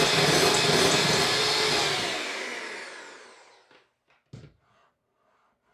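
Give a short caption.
Electric hand mixer beating egg whites to a froth in a glass bowl, its motor running steadily.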